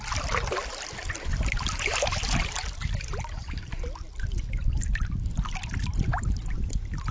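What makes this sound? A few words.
water splashing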